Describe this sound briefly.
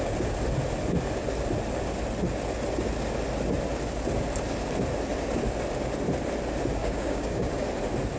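Steady rumble of a vehicle moving through rain, with many small irregular clicks and ticks over it.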